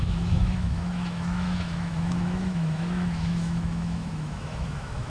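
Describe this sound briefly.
Rally car engines revving hard on a gravel stage, the pitch climbing through the gears and dropping off the throttle.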